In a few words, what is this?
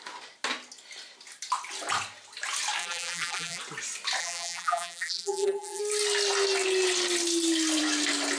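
pouring water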